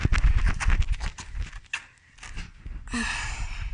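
Irregular knocks and a low rumble from a handheld phone camera being moved about, loudest in the first second or two, followed a little after three seconds by a short breathy sigh.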